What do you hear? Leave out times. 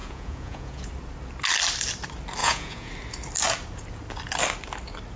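Tortilla chips topped with cheese sauce being bitten and chewed.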